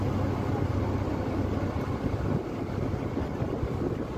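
A tour boat's engine running with a steady low hum, under a rush of wind and water noise.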